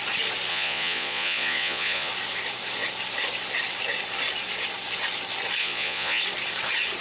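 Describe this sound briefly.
Onions and flour sizzling in hot frying grease in a skillet.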